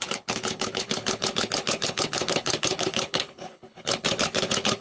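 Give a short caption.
Plastic wind-up hopping toy running on a hard surface: its clockwork spring motor and hopping feet give a rapid ticking clatter.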